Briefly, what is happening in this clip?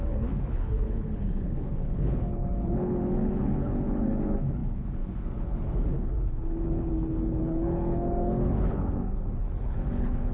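BMW car engine heard from inside the cabin while driven hard on a race track, its pitch climbing under acceleration again and again and dropping back at each shift or lift, over constant road rumble.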